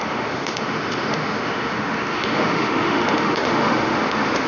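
People drinking coffee from cups: a few short, sharp gulping clicks from the throat over a steady outdoor background hiss.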